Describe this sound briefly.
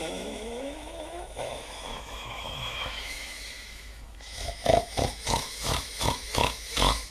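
A man doing a staged snore while lying back, in rattling runs of rapid pulses.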